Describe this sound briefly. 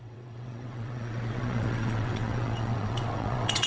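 Metal clinking, tapping and scraping as a two-jaw gear puller is fitted and worked on the drive pulley of an antique Pickering steam governor held in a vise.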